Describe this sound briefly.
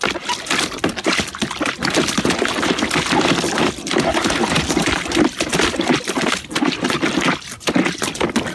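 Leonberger puppy pawing and splashing in shallow water in a plastic kiddie pool, in irregular bursts of splashes with brief pauses.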